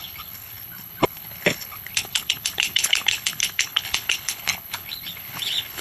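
Hens in their run: about a third of the way in, a rapid series of sharp taps or wing flaps, roughly six a second for about two and a half seconds. Faint clucking follows near the end.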